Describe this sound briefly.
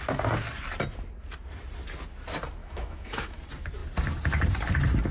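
Scattered knocks, clicks and rustling scrapes.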